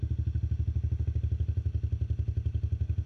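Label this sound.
scooter exhaust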